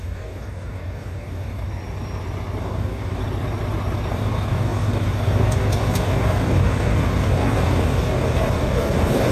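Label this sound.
truck engine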